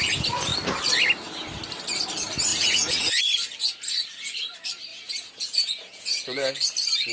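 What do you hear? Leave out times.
A flock of cockatiels chirping and chattering continuously, many short high calls overlapping, with rapid clicking from beaks picking at grain in a hand.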